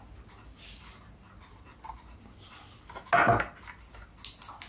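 Handling noise while a small circuit board is freed from a robot vacuum's plastic base: faint scrapes, one louder knock about two-thirds of the way in, then a few light clicks.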